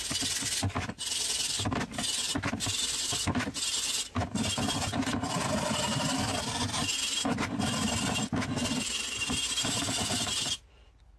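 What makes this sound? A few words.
scrubbing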